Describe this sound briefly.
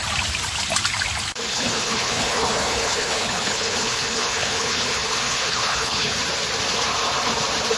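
Water trickling steadily along a small muddy stream channel, over stones and through weeds.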